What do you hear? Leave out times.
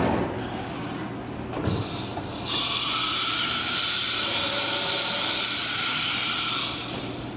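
2008 Thermwood CS-45 CNC router running a program with no workpiece on the table: the spindle turns at 12,000 rpm with a steady whine while the gantry drives move, their hum shifting as moves start and stop.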